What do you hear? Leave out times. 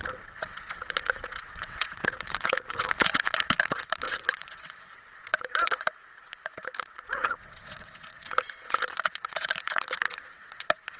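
Heavy typhoon rain pouring down, with many sharp drop hits right on the camera and a constant rushing of wind and floodwater.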